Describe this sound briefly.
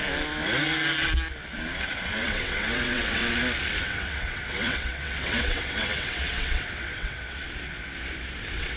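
Suzuki RM250 two-stroke motocross engine revving hard, its pitch climbing and dropping repeatedly as the rider works the throttle and gears over a dirt track, heard from onboard with wind rush on the microphone. A few sharp low thumps come from the bike hitting bumps.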